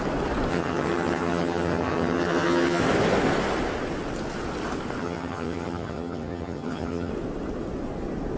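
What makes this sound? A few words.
ocean waves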